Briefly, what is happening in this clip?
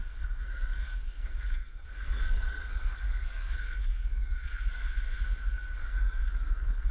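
Wind rumbling hard on a camera microphone as the camera is carried fast downhill on skis, a loud, steady low rumble.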